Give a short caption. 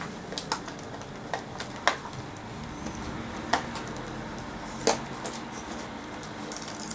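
Scissors snipping at a stiff clear plastic packaging box, with irregular sharp clicks and crinkles of the plastic as it is cut and handled.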